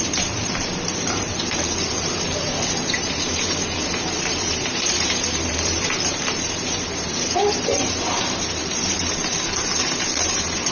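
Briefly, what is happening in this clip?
Unniappam batter frying in hot oil in the wells of an unniappam pan: a steady sizzle with scattered crackles that grows louder as more wells are filled.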